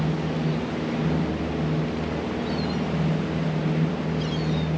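Boat engine running steadily, a low droning hum with a constant hiss over it. A bird calls faintly twice, near the middle and near the end.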